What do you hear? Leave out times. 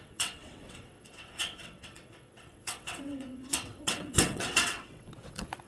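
Scattered clicks, knocks and rubbing of a phone being handled, its microphone brushing against clothing, with a few voice fragments among them.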